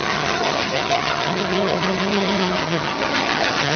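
Firework fountains spraying sparks, making a dense, continuous hissing crackle, with people shouting over it; one voice holds a long call in the middle.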